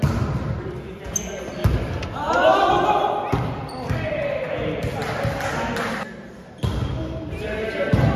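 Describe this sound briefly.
Indoor volleyball play in a large gym: repeated sharp smacks of the ball being hit and bouncing on the gym floor, with players shouting and calling to each other.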